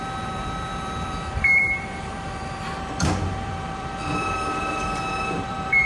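Amada RG-25 hydraulic CNC press brake running, with a steady hum. One sharp clunk comes about three seconds in, and a slightly louder whine follows as the backgauge moves. Two short high chirps sound, one about one and a half seconds in and one near the end.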